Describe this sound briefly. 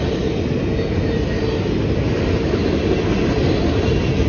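Freight train cars rolling past close by: the steady noise of steel wheels on rail, with a steady whine running through it.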